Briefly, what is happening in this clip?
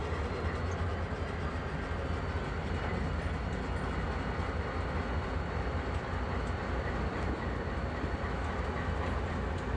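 Lead diesel locomotives of a freight train rolling past, Norfolk Southern and Pan Am Railways units, with a loud steady low engine rumble and wheels clicking over the rail joints.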